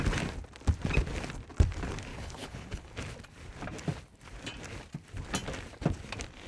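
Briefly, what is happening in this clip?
Trampoline being jumped on.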